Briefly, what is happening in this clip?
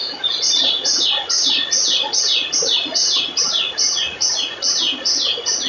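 A bird calling.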